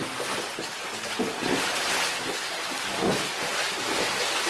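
A person gulping down ice-cold beer, several separate swallows.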